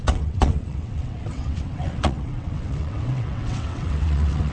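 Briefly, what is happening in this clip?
Meat cleaver chopping crispy roast pork belly on a thick round wooden chopping block.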